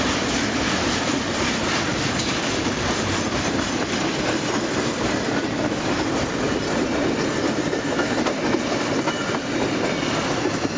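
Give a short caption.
CSX double-stack container train's cars rolling past: a steady loud rumble of steel wheels on rail with rapid clickety-clack over the joints.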